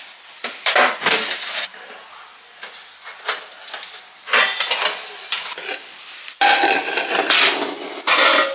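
Metal cooking pots and pans clanking and scraping as they are set down and slid onto wooden slatted shelves, in separate bursts about half a second in and around four and a half seconds in, then a longer, louder run of clatter with some metallic ringing near the end.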